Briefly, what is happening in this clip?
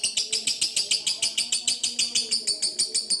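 Lovebird's long 'ngekek' chatter.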